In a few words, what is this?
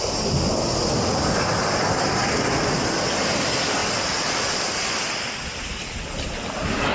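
waves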